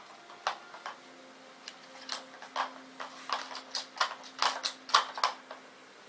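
Plastic pieces of a Dog Brick treat puzzle clicking and knocking irregularly as a dog works at it to get at the treats.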